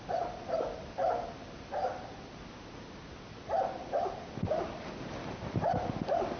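Jämthund (Swedish elkhound) barking repeatedly at a moose it is holding at bay: about five barks in the first two seconds, a pause, then another run of barks from about four seconds in. A few sharp clicks in the second half, the loudest a little past halfway.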